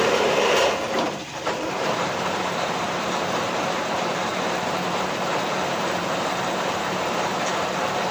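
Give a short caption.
Metal lathe cutting a spinning steel shaft.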